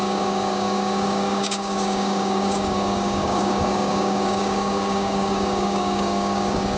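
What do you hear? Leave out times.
A steady, unchanging engine-like drone with a clear pitch, with a few faint sharp clicks of tools on metal.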